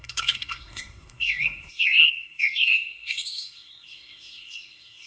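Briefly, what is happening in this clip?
Budgerigars chirping and warbling in quick runs of short, high chirps.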